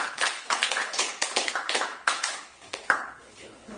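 A small group clapping, the applause thinning out and fading toward the end.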